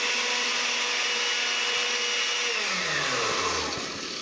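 Stand blender with a glass jar running steadily at speed, blending milk and matcha powder. About three seconds in it is switched off, and the motor winds down with a falling hum.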